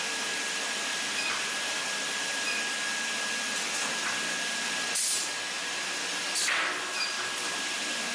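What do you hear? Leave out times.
Induction brazing machine running as a diamond segment is heated onto a saw blade core.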